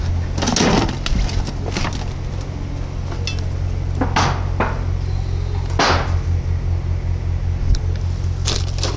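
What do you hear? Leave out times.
Irregular clinks and knocks of hard objects, like glass or metal being bumped, over a steady low hum.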